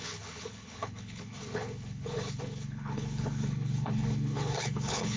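Packaging rustling and scraping in short clicks as items are worked out of a tightly packed box, over a low hum that swells to its loudest about three and a half seconds in and then fades.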